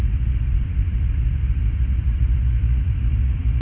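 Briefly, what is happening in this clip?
A Grob 109A motor glider's Limbach flat-four engine and propeller drone steadily.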